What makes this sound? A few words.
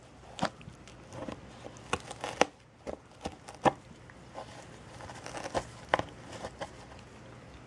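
cat chewing cardboard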